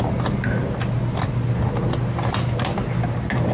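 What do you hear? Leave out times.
Irregular plastic clicks and taps from the centre-console ashtray trim being handled and pressed back into place.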